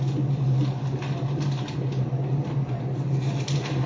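Plastic sterile drape crinkling and rustling as it is handled and pressed onto a patient's back, with a few sharper crackles about three and a half seconds in. A steady low hum of room equipment runs underneath.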